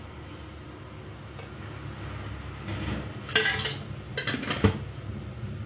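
Metal kitchen utensils clinking against pots: a few sharp clinks about three and a half and four and a half seconds in, over a steady low background hum.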